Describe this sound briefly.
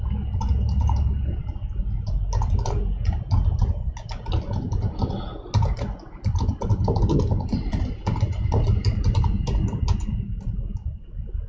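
Typing on a computer keyboard in bursts of rapid key clicks.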